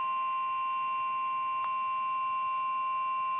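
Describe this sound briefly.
Midland NOAA weather radio sounding the 1050 Hz warning alarm tone through its small speaker.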